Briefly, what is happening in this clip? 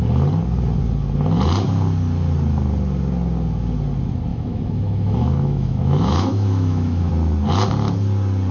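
Dually pickup truck engine started through Black Widow Angry Housewife mufflers on dual exhaust pipes.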